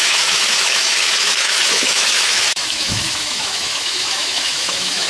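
Pieces of stingray frying in hot oil in a kadai: a steady, loud sizzle that drops to a quieter sizzle a little under three seconds in.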